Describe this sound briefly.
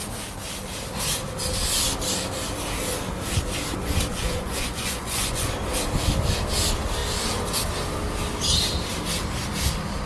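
Bristles of a detailing brush scrubbing a leather car seat in a quick rhythm of short back-and-forth strokes.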